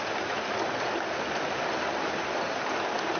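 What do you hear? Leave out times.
Steady rainfall, an even unbroken hiss of falling rain with no change in strength.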